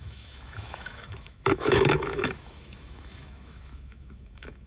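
Die-cast toy car and plastic tub being handled: a short rattling clatter about two seconds in, then a few faint small splashes and ticks as a hand moves through water in the tub.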